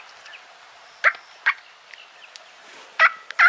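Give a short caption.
Turkey yelping.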